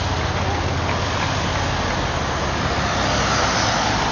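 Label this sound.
car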